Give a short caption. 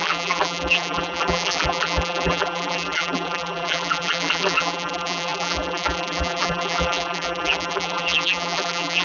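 Young hens clucking and peeping softly while feeding, with many sharp irregular clicks as their beaks peck at food in a plastic tray made from an old fridge door shelf.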